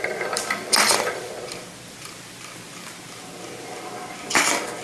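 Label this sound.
servo mechanism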